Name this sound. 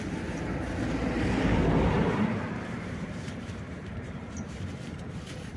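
vehicle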